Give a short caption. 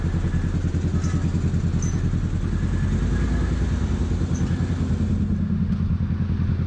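Sport motorcycle's engine running steadily at low revs while ridden slowly through stop-and-go traffic, a continuous low rumble.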